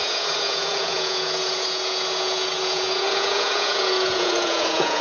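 Electric sliding compound mitre saw running at full speed with a steady whine, its blade lowered into a weathered reclaimed plank. The pitch sags slightly about three and a half seconds in as the blade takes the load of the cut, and the sound cuts off suddenly near the end.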